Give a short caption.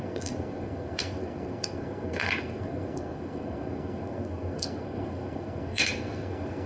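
Snow crab leg shells being cracked and snapped apart by hand: scattered sharp cracks.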